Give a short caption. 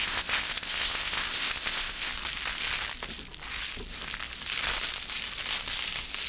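A sheet of many layers of dried paint being peeled slowly off plastic close to the microphone: a dense, unbroken run of small crackles and tearing, interrupted by a few short pauses.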